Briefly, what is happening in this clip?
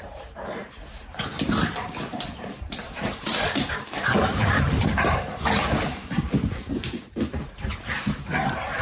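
A fox red Labrador puppy and a chocolate Labrador play fighting.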